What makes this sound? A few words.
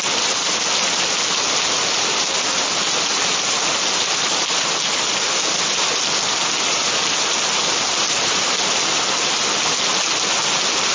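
rain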